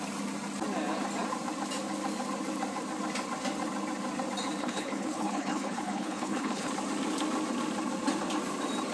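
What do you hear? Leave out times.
Steady mechanical drone of a machine running, with a few faint clicks and one brief sharp tick.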